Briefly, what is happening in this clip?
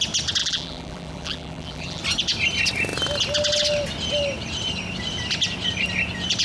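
House sparrows chirping busily, many short, sharp chirps overlapping.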